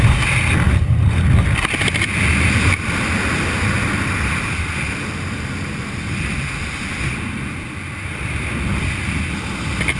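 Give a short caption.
Wind noise rushing over a helmet-mounted camera's microphone during a skydiver's freefall, with heavy low buffeting.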